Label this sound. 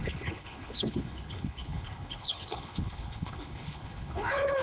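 dog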